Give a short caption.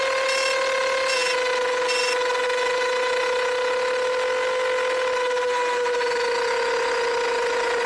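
Whine of a 7-inch FPV quadcopter's Emax Eco 2807 1300kv motors and propellers in steady cruising flight, heard from the onboard camera.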